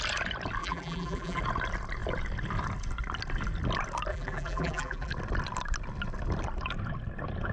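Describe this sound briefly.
Water rushing over an underwater action camera as a spearfisher swims, with scattered clicks and a few sharp knocks.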